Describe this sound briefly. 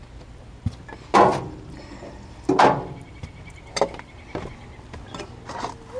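Handling noise from a handheld camera: scattered clicks and knocks.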